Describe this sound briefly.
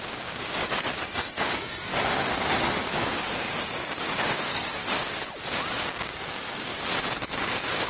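A 200-pound-thrust jet engine running steadily and loudly, with a high whine over its rushing noise.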